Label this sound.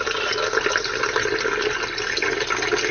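pouring coffee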